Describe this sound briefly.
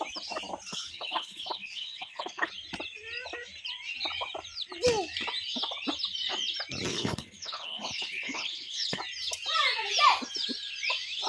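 A flock of domestic chickens feeding: a constant chorus of high peeping from chicks, with hens clucking here and there.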